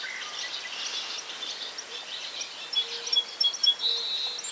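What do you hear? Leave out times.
Outdoor ambience of wild birds chirping and calling.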